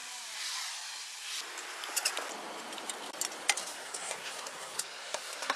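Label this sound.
background noise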